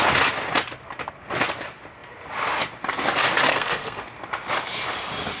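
A large wood picture frame with glass being slid around and turned over on a paper-covered worktable: rustling scrapes with a few light knocks.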